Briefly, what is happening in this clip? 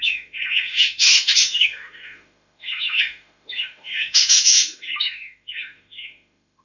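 Budgerigar chatter and warble.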